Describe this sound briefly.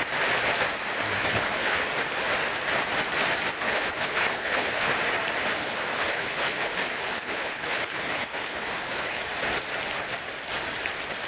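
Rain falling steadily on wet paving and puddles, an even hiss of drops with no thunder.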